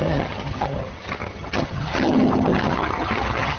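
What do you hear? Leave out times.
Canoes and gear being handled in shallow water at a rocky landing: scattered knocks and bumps.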